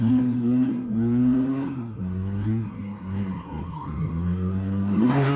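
Car engine held at high revs while the tires spin and screech through donuts. The engine note sags and climbs several times, rising to its loudest a little before the end and then dropping.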